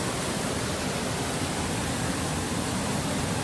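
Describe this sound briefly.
Water gushing in a loud, steady rush through a row of arched outlets into the river, an artificial waterfall driven by pumps that force the water out fast.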